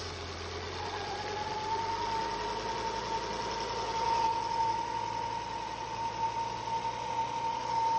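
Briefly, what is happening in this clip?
Volvo C30's five-cylinder engine idling with a steady high whistle from the crankcase ventilation at the oil fill cap.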